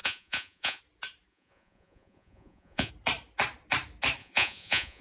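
A hammer tapping on the top of a glass marble-stopper soda bottle to force the marble seal down: five quick taps, a pause, then seven more, followed by a faint hiss.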